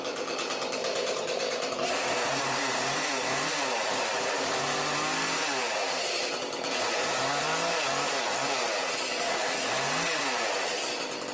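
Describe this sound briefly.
Petrol two-stroke chainsaw running, held at high revs for a long stretch while cutting branches.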